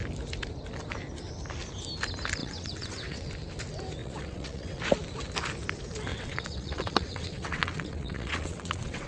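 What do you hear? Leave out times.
Footsteps on a dirt path through brush, with scattered crunches and snaps of twigs and dry leaves over a steady low rumble.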